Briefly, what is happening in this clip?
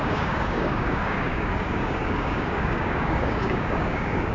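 Steady rush of wind and tyre noise from a moving bicycle.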